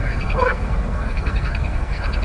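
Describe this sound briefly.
Frogs croaking in a chorus.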